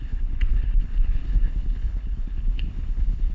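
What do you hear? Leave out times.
Steady low rumble of movement over packed snow.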